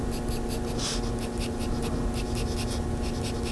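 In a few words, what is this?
colored pencil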